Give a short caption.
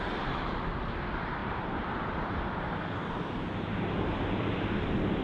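Canadian Pacific freight train's diesel locomotives working up the grade, heard from a distance as a steady engine drone mixed with the noise of the rolling train.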